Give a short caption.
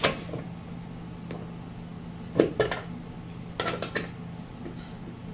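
A handful of faint clicks and taps as the metal tip of an indicator screwdriver is moved about in a wall socket and touched against its earth clip.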